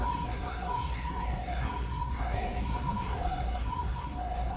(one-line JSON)
{"title": "Guangfu Rd., Yilan City, Yilan County - At the bus station", "date": "2016-11-18 17:32:00", "description": "At the bus station, Traffic sound, ambulance", "latitude": "24.75", "longitude": "121.76", "altitude": "14", "timezone": "Asia/Taipei"}